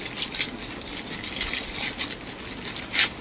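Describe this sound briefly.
Plastic courier mailer bag crinkling as it is pulled and torn open by hand.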